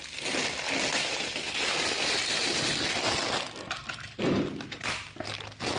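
Thin plastic wrapping crinkling and crackling as it is pulled off a dog water bottle by hand, dense for the first three and a half seconds, then a few separate crackles and clicks.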